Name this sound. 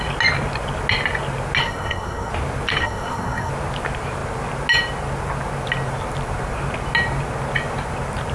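spoon on bowl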